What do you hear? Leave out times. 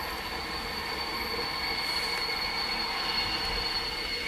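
Distant DR class 41 steam locomotive hissing steam steadily as it gets ready to start away.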